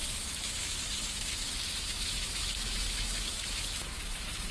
dresden, hauptstraße, modern floor fountain
modern floor fountain, with intervall synchronisted water pumps. single fountains in a sqaure move slowly up and down
soundmap d: social ambiences/ listen to the people - in & outdoor nearfield recordings